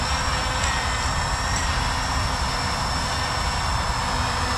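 Quadcopter drone flying back low toward its landing pad, its propellers giving a steady high-pitched whine over a rushing hiss.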